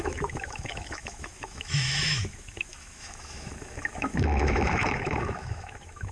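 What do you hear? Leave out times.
Scuba regulator breathing underwater.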